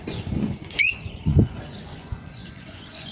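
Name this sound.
budgerigar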